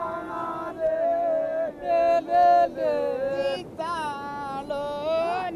Light House Beach Rd, Kovalam, Kerala, India - fishermen pulling net ashore
fishermen pulling their catch ashore while singing to sustain the hard labour